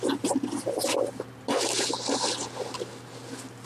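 A cardboard shipping box and its packing material rustling and scraping as a hand searches inside it, in irregular scratchy bursts.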